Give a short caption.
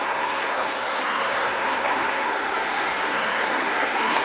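Insects chirping.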